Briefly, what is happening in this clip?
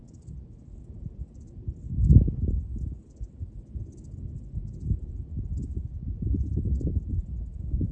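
Low, uneven rumble of wind buffeting and handling noise on a phone microphone.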